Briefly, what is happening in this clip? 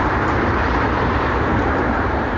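Racing pigeons cooing around their loft, over a steady background rush.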